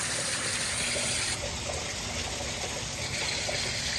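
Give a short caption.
Water trickling steadily from a stone-column garden fountain, with a few soft low thumps.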